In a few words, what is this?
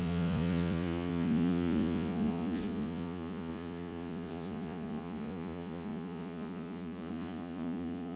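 engine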